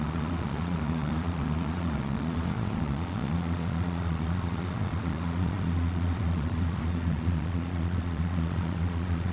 neoscenes: train at Martins house
Bremen, Germany